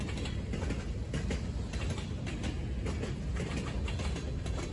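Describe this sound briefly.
Diesel freight train passing.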